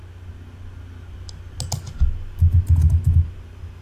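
A short run of keystrokes on a computer keyboard, typing the word "foot" into a search box. The keys start about a third of the way in and come quickly for about two seconds.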